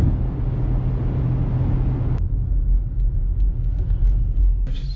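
Car cabin road noise: a steady low rumble of tyres and engine at highway speed, which cuts off suddenly about two seconds in to a quieter low rumble of slow driving with a few faint ticks. A hiss comes in near the end.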